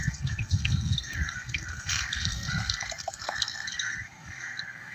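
Water running from an outdoor wall tap and dripping and splashing into cupped hands as boys drink from it.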